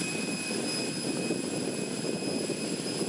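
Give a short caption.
Parked Boeing 747-400 freighter's auxiliary power unit running: a steady jet whine, several high steady tones over a continuous rush.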